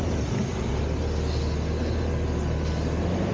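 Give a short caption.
Front-loader garbage truck's engine running and revving, its pitch rising and falling as the truck works, with a few sharp knocks and clanks along the way.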